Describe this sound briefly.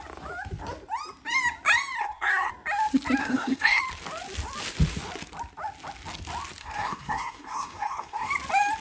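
A litter of young puppies whining and yelping, many short high cries overlapping almost without pause.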